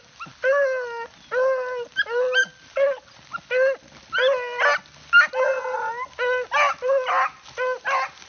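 Beagles baying in a steady string of short calls, one or two a second, with more than one voice overlapping in the middle: rabbit hounds giving tongue as they work a rabbit's scent.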